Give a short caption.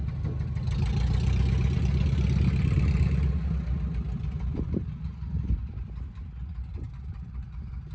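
1945 Luscombe 8A's small four-cylinder Continental engine and propeller running at low taxi power, growing steadily louder as the airplane approaches.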